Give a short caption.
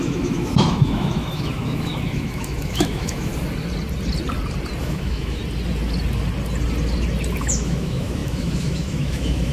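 Shallow water splashing and trickling softly as hands work through a submerged cast net, feeling for trapped fish.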